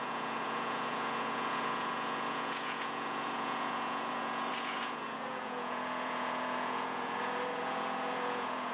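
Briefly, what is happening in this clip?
A mobile crane's engine runs under load while it hoists a Titan II missile airframe out of its silo.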